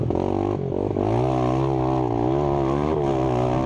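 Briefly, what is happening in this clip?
Mini bike engine revving hard up and down over and over under racing throttle, its pitch rising and falling with each run.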